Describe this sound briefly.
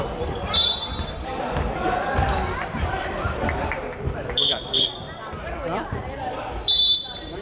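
Basketball game on a hardwood court: the ball bounces, sneakers give a few short high squeaks, and players call out, all echoing in a large gym hall.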